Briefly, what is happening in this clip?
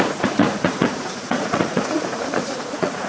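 Distant fireworks exploding.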